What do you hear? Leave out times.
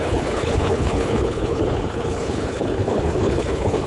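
Motorcycle engine running at a steady cruise while riding, with a low rumble of wind on the microphone.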